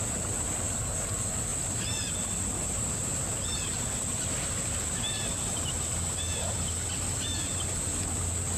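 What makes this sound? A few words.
killdeer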